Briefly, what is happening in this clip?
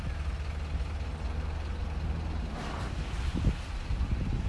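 A vehicle engine idling: a steady low rumble.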